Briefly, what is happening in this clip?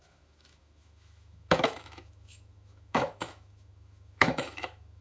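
Small metal pieces dropping and clinking.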